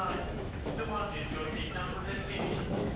Istanbul Ataturk International Airport, security check at gate 213
Atatürk Havaalanı, Bakırköy/Istanbul Province, Turkey, 13 October